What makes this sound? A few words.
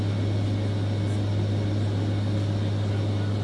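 turboprop aircraft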